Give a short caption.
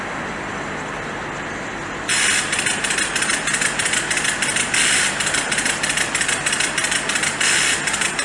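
Steady, even rumble of distant rail traffic.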